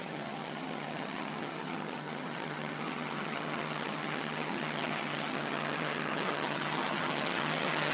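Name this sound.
stream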